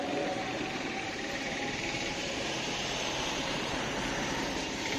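Street ambience: a steady hum of traffic.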